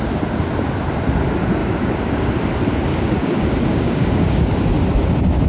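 Steady wind noise on the microphone over the wash of ocean surf.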